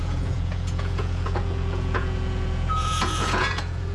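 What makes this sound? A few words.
skid steer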